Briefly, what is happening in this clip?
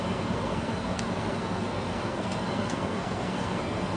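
Steady low background hum, with a few faint light clicks of plastic as a small CPU heatsink and fan is handled and its push pins are worked into place.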